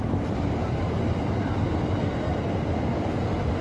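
Amtrak passenger train's stainless-steel cars rolling past on the track: a steady rumble of wheels on rails that does not let up.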